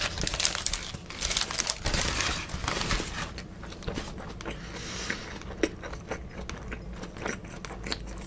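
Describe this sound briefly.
Close-miked chewing and biting of a McDonald's Egg Bulgogi Burger, with its paper wrapper crinkling in the hands.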